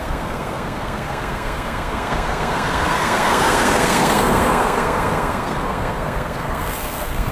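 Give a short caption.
City street traffic heard from a moving bicycle.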